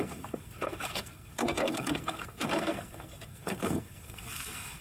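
Handling noise in a small wooden boat as fishing line is hauled in at a bamboo pole: a string of about six knocks and short clatters, the loudest a little past a second in, then a soft rustle near the end.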